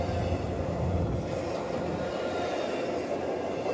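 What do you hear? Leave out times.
Double-stack intermodal freight cars rolling past: a steady rumble of steel wheels on the rails.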